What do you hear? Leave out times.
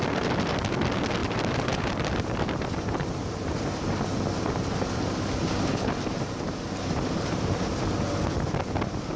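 Engine of a motorized outrigger boat (bangka) running steadily at cruising speed, with wind buffeting the microphone.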